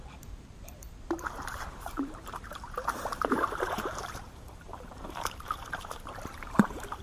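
Hooked hybrid striped bass splashing at the water's surface as it is drawn in to the bank, in irregular bursts with a few sharp clicks.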